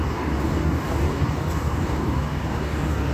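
Steady city street traffic noise from cars on a multi-lane road, mostly a low rumble with no distinct events.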